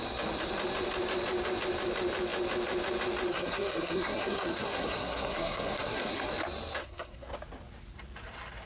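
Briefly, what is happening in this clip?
Singer Confidence electric sewing machine stitching a seam.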